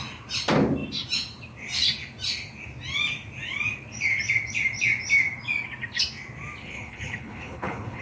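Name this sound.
birds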